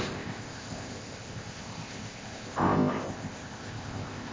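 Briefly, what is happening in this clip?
Small diesel trucks (Colt Diesel type) rolling off a roll-on/roll-off ferry over its steel ramp and linkspan, over a steady vehicle and harbour noise.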